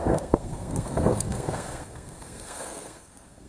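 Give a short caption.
Wind rushing over a helmet camera's microphone, mixed with skis hissing over snow on a downhill run. It swells and fades in three long waves.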